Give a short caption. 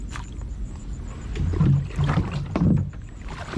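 Small boat knocking and water sloshing.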